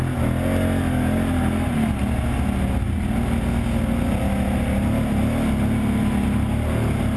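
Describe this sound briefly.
ATV engine running hard while riding a trail, its pitch rising and falling again and again with the throttle.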